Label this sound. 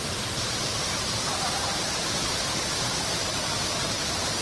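waterfall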